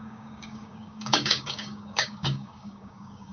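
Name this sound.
air rifle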